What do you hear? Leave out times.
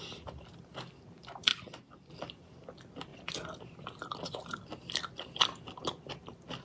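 Close-miked biting and chewing of whole raw marinated shrimp in their shells.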